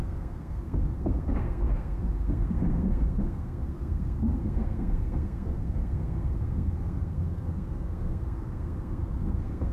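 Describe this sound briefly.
Express train running on the track, heard from beside the coach: a steady low rumble from the wheels and running gear.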